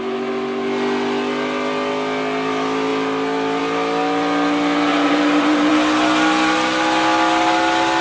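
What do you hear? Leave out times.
NASCAR Xfinity stock car's V8 engine at high revs, heard from an onboard camera.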